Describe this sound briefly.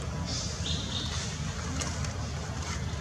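Outdoor background.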